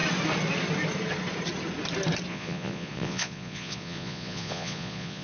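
A car engine idling steadily, with two sharp clicks about a second apart near the middle.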